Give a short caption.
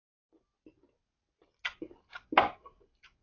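Close-miked eating sounds of a person eating pancit noodles: chewing and short, sharp mouth smacks scattered irregularly.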